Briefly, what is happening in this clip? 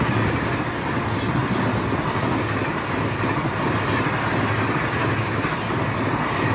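Locomotive horn of the New Delhi Rajdhani Express sounding one long, steady blast as the train approaches at speed.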